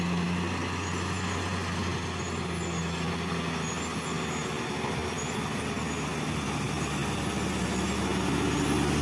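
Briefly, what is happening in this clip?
Truck and car engines running and growing steadily louder as the vehicles come round a hairpin bend.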